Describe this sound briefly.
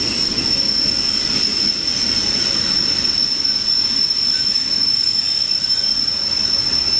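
Passenger train moving slowly out of a station: wheels rumbling on the rails.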